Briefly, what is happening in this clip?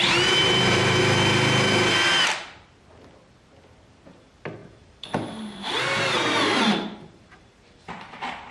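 Cordless drill running in three bursts into a wooden shelf top as the shelf is fastened to its frame.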